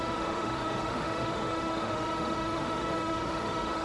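Steady hum of an idling EmcoTurn 360 CNC lathe, with several steady whining tones over a hiss and no change in level.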